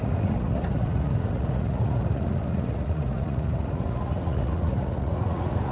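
Steady vehicle engine sound from riding slowly through busy street traffic, with motorcycles and cars running close by. A hiss grows stronger about three and a half seconds in.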